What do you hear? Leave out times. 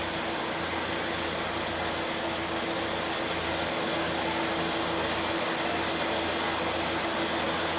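Cleaver chopping roast chicken on a wooden chopping block.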